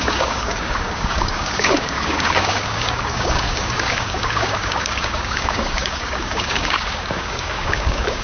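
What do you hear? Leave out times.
Kayak paddling: the paddle blades dip and splash and water drips and trickles, with many short splashes.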